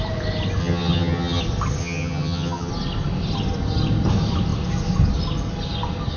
Piazza della Pace, Sassoleone BO, Italy - Sassoleone Piazza della pace ambience
Sassoleone Piazza della pace ambience, recorded with a Sony PCM-M10
EMR, Italia